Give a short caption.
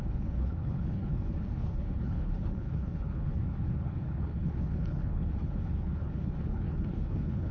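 A car driving on a rain-wet road, with a steady low rumble of tyres and engine.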